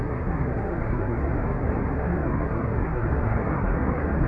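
Falcon 1 first-stage Merlin rocket engine heard through the onboard microphone during powered ascent: a steady, dense rumble with no distinct tones, muffled above the mids. Launch control reports the engine performing nominally.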